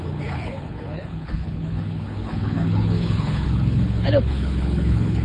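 Street traffic: a motor vehicle's engine running close by as a steady low hum, growing louder about two and a half seconds in.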